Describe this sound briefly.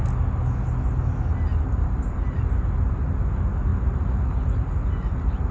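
Outdoor rural dawn ambience: a steady low rumble throughout.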